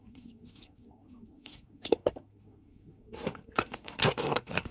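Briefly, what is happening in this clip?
Plastic food packaging crinkling and tearing in two long spells, with many sharp clicks and crackles.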